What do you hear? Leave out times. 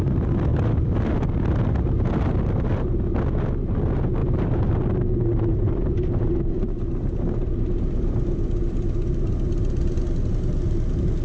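Harley-Davidson motorcycle engine running at road speed, with wind rush over the bike, heard from the rider's seat.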